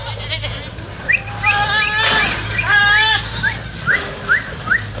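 Goats bleating: two long, wavering bleats about two and three seconds in. A run of short, high, rising chirps repeats about twice a second through the second half.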